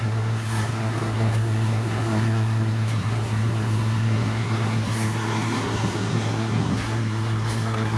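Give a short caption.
Heavy diesel engines of a dump truck and a paving machine running with a steady deep hum.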